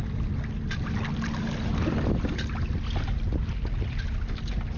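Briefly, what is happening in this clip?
Wind buffeting the microphone as a steady low rumble, with choppy water slapping and splashing around a kayak in many short irregular splashes.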